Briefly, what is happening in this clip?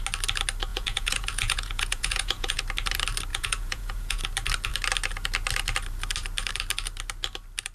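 Fast, continuous typing on a stock Keychron Q1, a gasket-mounted 75% mechanical keyboard in an aluminium case, fitted with Gateron Phantom Brown tactile switches.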